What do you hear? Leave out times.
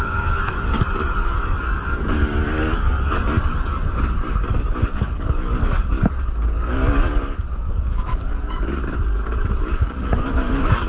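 Yamaha two-stroke dirt bike engine under race throttle, its pitch climbing and falling again and again as the throttle is opened and shut. A steady low rumble runs underneath, with a few sharp knocks.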